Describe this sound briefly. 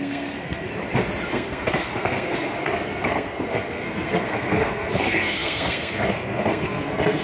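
Two passenger trains passing each other at close quarters: wheels clattering over rail joints and coaches rushing by, with wind on the microphone.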